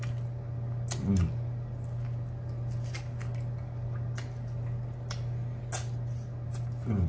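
Close-up eating sounds from finger-picking chicken wings: scattered sharp wet lip smacks and finger-licking clicks, and twice a short falling "mm". A steady low hum sits under it all.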